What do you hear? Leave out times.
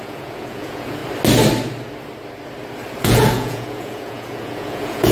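Kicks landing on a heavy hanging punching bag at a steady pace.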